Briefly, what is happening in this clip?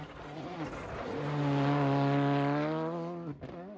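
Rally cars driven hard through tight turns, engines revving with the pitch repeatedly climbing and dropping through gear changes, swelling loudest as each car comes closest.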